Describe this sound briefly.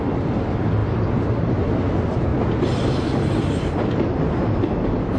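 Electric suburban trains running over a curved elevated viaduct, a continuous rumble with wheels clattering over the rail joints.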